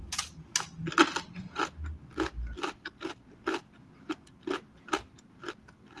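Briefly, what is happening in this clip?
Close-up crunching and chewing of crisp, thin pizza crust.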